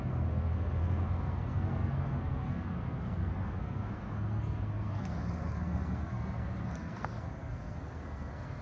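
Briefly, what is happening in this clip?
Vehicle engines idling with passing road traffic, a low steady rumble that swells and eases, with faint indistinct voices underneath.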